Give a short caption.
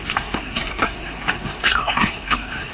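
Close-up chewing and slurping of instant noodle soup: a string of short, wet mouth clicks and smacks.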